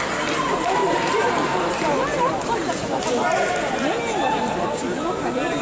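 Many voices talking and calling out at once: crowd chatter in a sports hall, with no one voice standing out.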